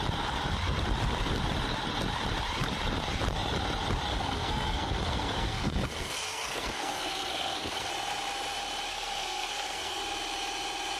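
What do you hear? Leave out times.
Radio-controlled buggy running fast on a dirt road, with a rough rumble of motor, tyres and wind.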